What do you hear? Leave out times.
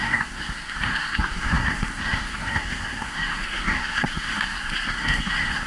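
Mountain bike ridden fast down a dry dirt trail: tyres rolling over loose dirt and gravel.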